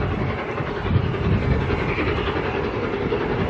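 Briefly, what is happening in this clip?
Steam locomotive working hard as it hauls a passenger train, its exhaust chuffing over a steady rumble of the train.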